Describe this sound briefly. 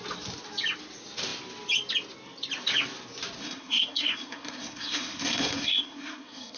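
Small caged pet birds fluttering and flapping their wings against the wire, with repeated short chirps throughout. Cage wire and plastic food cups knock now and then as feed is put into the cages.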